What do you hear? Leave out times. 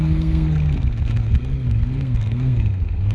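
Super Tigre G51 single-cylinder two-stroke glow engine on an RC model plane running at high revs.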